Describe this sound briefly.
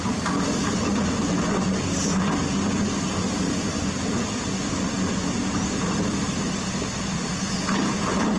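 Kobelco SK200 hydraulic excavator's diesel engine running steadily under load as the bucket works in a fast-flowing river, with water rushing and a few knocks of stones against the steel bucket.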